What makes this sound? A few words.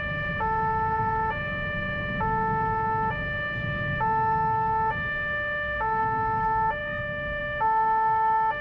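siren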